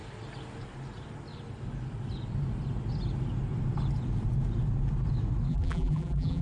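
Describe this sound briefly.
Car running in the cabin, its low engine and road rumble growing steadily louder as it moves off along the street.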